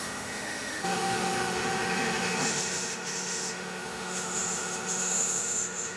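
Compressed-air paint spray gun hissing in several short bursts while spraying an engine cylinder head, over a steady mechanical hum that changes and gets louder about half a second in.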